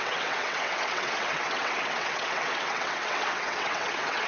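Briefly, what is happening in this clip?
Members of parliament applauding, a steady crowd of clapping hands that starts as the speaker pauses and keeps up evenly.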